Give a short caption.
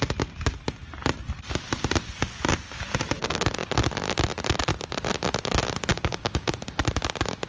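Aerial fireworks display.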